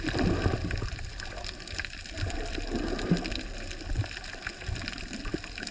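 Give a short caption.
Underwater ambience heard through a camera's waterproof housing: a steady muffled rush of water with scattered low thuds.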